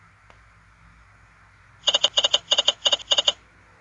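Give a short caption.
Online slot machine game's reel-stop sounds: three spins, each a quick run of six to eight short pitched beeps as the reels stop.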